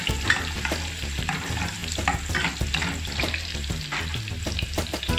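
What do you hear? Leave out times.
Sliced ginger sizzling and crackling as it fries in hot oil in a small saucepan, with many small pops, while a plastic spoon stirs it around the pan.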